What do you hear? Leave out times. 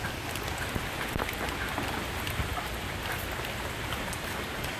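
Steady rain pattering on leaves and woodland debris, with many small scattered drips.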